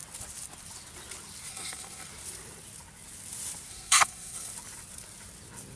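Rosemary branches rustling and scratching as Rottweiler puppies push and play through the bushes, with one short, sharp, loud sound about three and a half seconds in.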